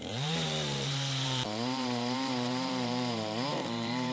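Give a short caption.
Two-stroke chainsaw cutting into the base of a thick mangium trunk, its engine speed rising and falling over and over as the bar bites, with a stretch held steady at full throttle.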